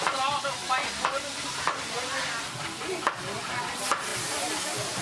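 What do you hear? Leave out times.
Food sizzling as it fries in a pan while being stirred, with frequent short clinks and scrapes of the utensil against the pan.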